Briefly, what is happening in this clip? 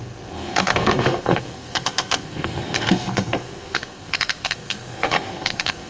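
Small clicks and rattles of a thread tap in a metal tap wrench being handled and turned while threading a plastic Loc-Line nozzle.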